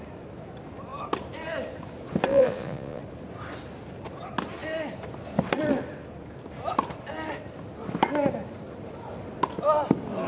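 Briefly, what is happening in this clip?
Tennis rally on a grass court.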